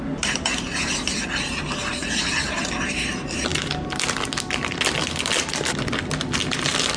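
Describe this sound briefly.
A utensil stirring and clinking against a bowl.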